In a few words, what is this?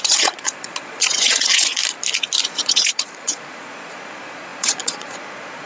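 card pack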